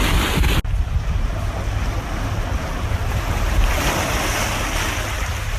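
Small sea waves washing and splashing over shoreline rocks, with wind buffeting the microphone as a low rumble. The sound breaks off for a moment just under a second in.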